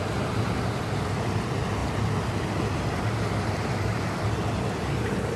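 Waterfall roaring: a curtain of water falling, heard as a steady, even rush of noise.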